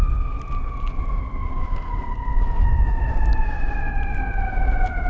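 A long siren-like tone, with a higher tone above it, gliding slowly and evenly down in pitch throughout, over a low rumble.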